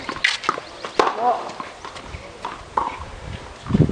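Tennis racket striking the ball: a sharp crack about a second in, with a lighter knock just before it, then a low scuffling thump near the end.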